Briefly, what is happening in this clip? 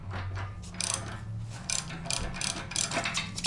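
Socket ratchet wrench clicking in repeated strokes as bolts are snugged up, the pawl ticking on each back-swing.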